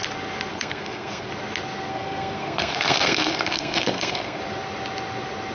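Plastic pony beads clicking against each other as the peyote-stitch beadwork is handled: a few separate sharp clicks, then a second and a half of denser clicking and rustling about three seconds in.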